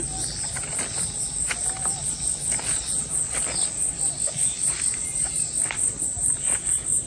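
Insects chirping steadily in a high, evenly pulsing trill, with a few faint clicks.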